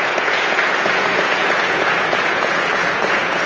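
Large audience applauding steadily in a big hall, many hands clapping.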